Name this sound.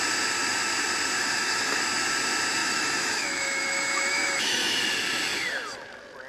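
electric ducted fan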